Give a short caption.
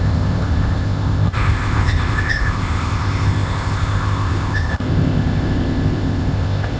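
Street traffic noise: a steady low rumble of passing motor vehicles, with two brief dips in the sound.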